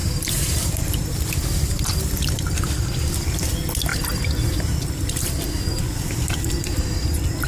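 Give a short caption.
Hands splashing and squelching in shallow muddy water while grabbing small fish, with scattered splashes and drips.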